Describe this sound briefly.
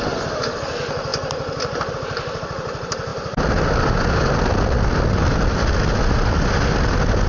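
Suzuki Gixxer motorcycle's single-cylinder engine running at low speed with a fine regular pulse.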